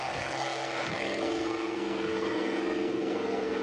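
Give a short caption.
Messerschmitt Bf 109's piston engine running hard as the fighter takes off and climbs away, a steady propeller drone.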